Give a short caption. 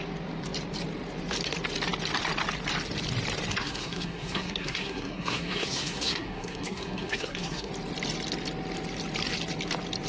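Water pouring and splashing as potatoes, tomatoes and green chillies are washed by hand.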